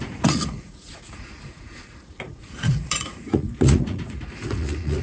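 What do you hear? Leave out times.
Metal scraper blade scraping and prying a clear resin print and its supports off a resin 3D printer's metal build plate. Irregular scrapes and clicks.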